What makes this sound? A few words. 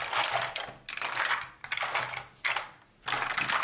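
plastic blocks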